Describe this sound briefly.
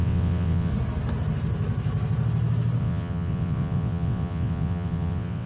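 An engine running with a rapid, even pulse.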